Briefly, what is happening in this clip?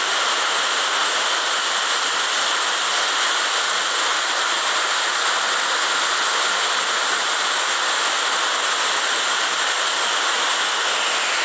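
Heavy rain pouring steadily onto brick paving and grass, an even, dense hiss.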